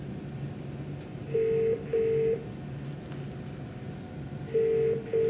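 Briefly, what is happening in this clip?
Polycom ViewStation video-conferencing unit playing its ringback tone while dialing.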